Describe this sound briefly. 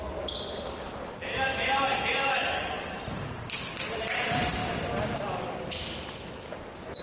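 Basketball game in an echoing sports hall: the ball bouncing on the hardwood floor, with players' voices calling out and short high squeaks from sneakers.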